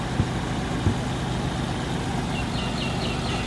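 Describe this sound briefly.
Mahindra Bolero's diesel engine idling steadily.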